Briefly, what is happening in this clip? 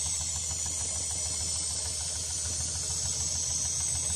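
HighTex 7273CNC heavy-duty programmable pattern sewing machine running steadily as it stitches a pattern through safety-harness webbing held in its clamp plate.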